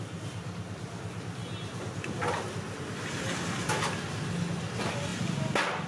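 Bakery work noise: a steady low hum, with faint voices in the background and two sharp knocks about half a second apart near the end.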